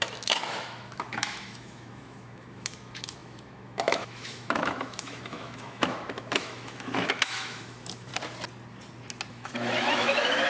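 Hard plastic clicks and knocks as a frozen pint is set into a Ninja Creami's outer bowl, the lid is twisted on and the bowl is locked into the machine. About nine and a half seconds in, the Ninja Creami's motor starts on the ice cream program, a loud whirr with a rising whine as the blade spins up.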